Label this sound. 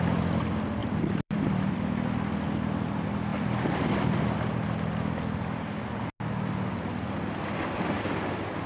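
barge engine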